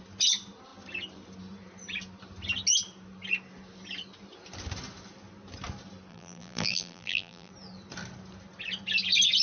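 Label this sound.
budgerigar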